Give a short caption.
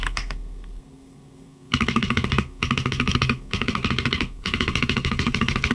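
Typing on an Ajazz AK820 Pro plastic 75% keyboard with its stock Ajazz Flying Fish linear switches, in bursts of fast keystrokes with short pauses between them.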